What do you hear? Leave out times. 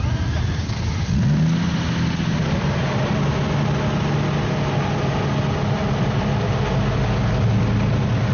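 Lamborghini Diablo's V12 engine starting.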